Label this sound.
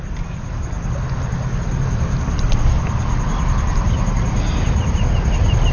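camera shutter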